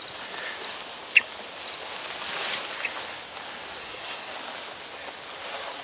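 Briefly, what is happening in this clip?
Slow footsteps and the rustle of camouflage clothing and gear brushing through prairie grass.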